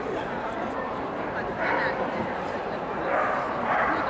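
A dog barking and yipping over steady crowd chatter, with bursts about halfway through and again near the end.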